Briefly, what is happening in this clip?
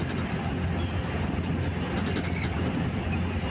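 Steady engine rumble and road noise of a Volvo coach heard from inside the cabin while it drives at highway speed.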